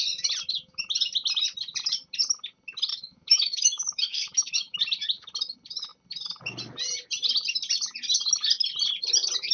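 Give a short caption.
Several caged finches, among them a European goldfinch, singing and twittering together: a dense stream of rapid high chirps and trills with only brief pauses.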